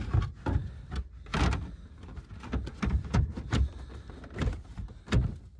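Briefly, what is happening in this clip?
Plastic dashboard trim on a Jeep Cherokee XJ being handled and pressed into place: an uneven run of sharp clicks, knocks and rattles with rustling in between.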